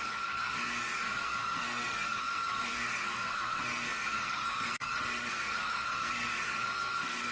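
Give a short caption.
Loud, harsh, distorted emergency alert alarm tone with a fast warble, screeching on without a break apart from three momentary dropouts.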